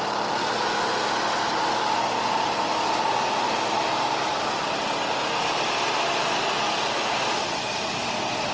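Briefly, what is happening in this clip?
Plasser & Theurer Duomatic 08-32 C track-tamping machine running steadily, its engine and machinery giving a loud, even mechanical noise.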